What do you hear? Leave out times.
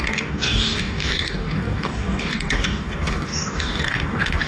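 A cat crunching dry kibble close up, a run of irregular sharp crunches and clicks as it chews.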